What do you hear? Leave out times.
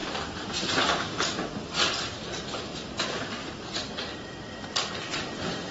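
Pages of a Bible being leafed through by hand.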